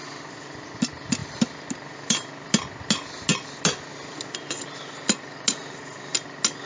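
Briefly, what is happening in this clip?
Hand hammer striking a pair of forged tongs on a steel anvil.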